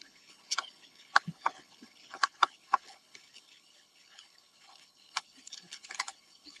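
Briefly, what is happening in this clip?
Spotted hyena chewing on a wildebeest carcass: irregular sharp cracks and clicks of its teeth on bone and gristle.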